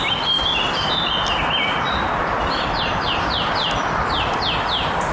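Songbirds singing: a run of short whistled notes at shifting pitch, then about eight quick downward-sweeping notes in a row, over a steady background hiss.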